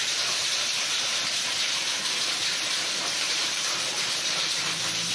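Heavy rain and hail pelting a concrete yard, a loud steady hiss.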